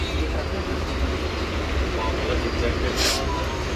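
Steady low hum and rumble of background noise, with a brief hiss about three seconds in.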